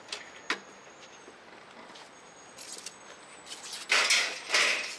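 Protective plastic wrapping rustling and crinkling as it is pulled off a new motorcycle, in two loud swells near the end, after a few faint clicks.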